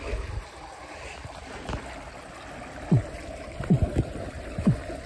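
A small stream rushing and trickling steadily, with three short thumps about a second apart in the second half.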